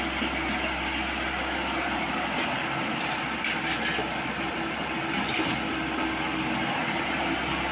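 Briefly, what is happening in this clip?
Komatsu PC78US mini excavator's diesel engine running steadily, a constant hum with a low rumble under it, broken by a few short knocks.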